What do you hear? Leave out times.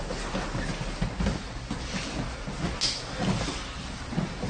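Jiu-jitsu grappling on a foam mat: irregular thumps and scuffs of bodies, knees and cotton gis shifting against each other and the mat.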